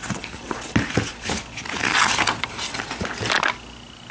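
A folded paper poster being handled and spread out: crinkling paper rustles, with a couple of sharp knocks about a second in. The rustling stops shortly before the end.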